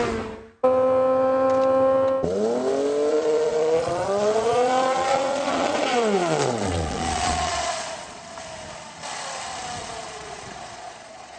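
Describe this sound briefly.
Street motorcycle engine revving and accelerating, its pitch climbing and dropping again and again in several short takes cut together.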